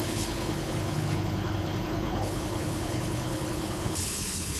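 A steady mechanical hum with a held tone. About four seconds in the tone stops and a steady high hiss takes over.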